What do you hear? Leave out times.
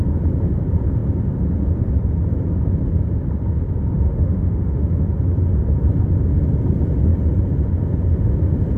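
A car driving along the road: the steady low rumble of tyres and engine.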